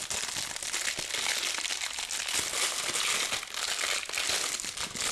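Thin clear plastic packaging bag crinkling continuously as hands handle and unwrap it, a dense run of small crackles.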